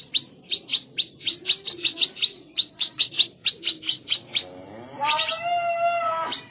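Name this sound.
songbird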